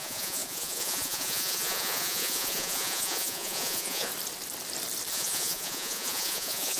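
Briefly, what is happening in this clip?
Rain falling: a steady high hiss with scattered drop ticks, swelling and easing in waves.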